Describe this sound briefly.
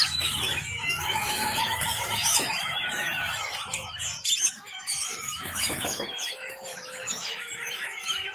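Many caged birds chirping at once: a chorus of short, overlapping high calls.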